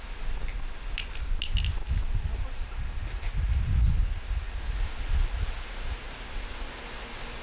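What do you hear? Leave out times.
Gusty wind buffeting the microphone in uneven low rumbles, with the surrounding trees rustling.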